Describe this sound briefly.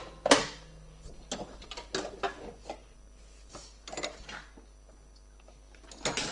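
Scattered light clicks and taps.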